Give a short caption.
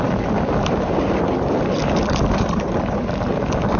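Specialized Rockhopper Comp mountain bike rolling downhill on a rocky dirt trail: a steady rumble of tyres on dirt and loose stones, with wind rushing over the microphone and frequent sharp clicks and rattles from the bike jolting over rocks.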